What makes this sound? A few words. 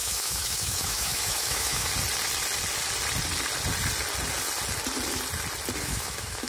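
frying oil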